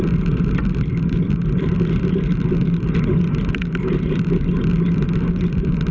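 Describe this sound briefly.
Steady wind rush and road rumble picked up by an action camera on a road bike being ridden, with a constant low drone and scattered small knocks from the road surface.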